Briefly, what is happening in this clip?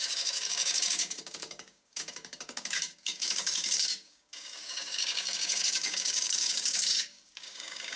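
Swept-back bowl gouge cutting into a wooden bowl blank spinning on an electric lathe: a hissing cut in about six passes, each swelling as the tool bites deeper and stopping suddenly as it lifts off. These cuts even out the bottom of the bowl.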